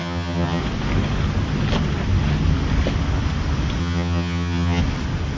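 Steady low rumble of wind on the microphone, with a few faint clicks, one about one and a half seconds in.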